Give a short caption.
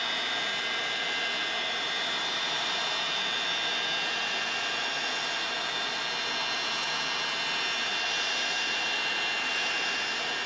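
A 1,500-watt, 500 °C Mastercraft heat gun running steadily: a rush of blown air with a steady high whine from its fan.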